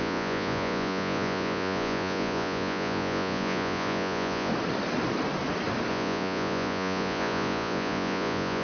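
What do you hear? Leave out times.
Glacier-fed river rushing fast over a gravel bed in a steady, even rush of water.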